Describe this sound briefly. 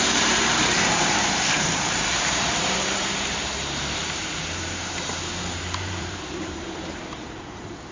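Volkswagen Transporter ambulance's engine running at idle.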